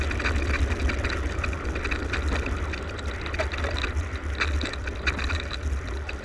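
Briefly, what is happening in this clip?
Mountain bike riding fast along a dirt forest trail: a steady rumble of tyres on the dirt, the bike clattering and rattling over bumps, and wind buffeting the microphone.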